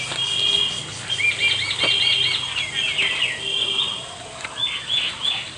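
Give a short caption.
Small birds chirping over and over in short repeated phrases, with the crinkle and rustle of banana leaves being handled and tied around it.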